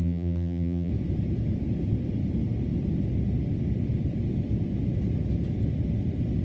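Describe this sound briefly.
Steady low rumble of an airliner's jet engines and rushing air, heard inside the passenger cabin during the climb after takeoff.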